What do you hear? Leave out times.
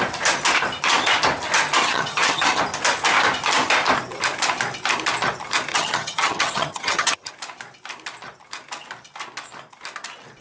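Wooden handloom clattering as it weaves.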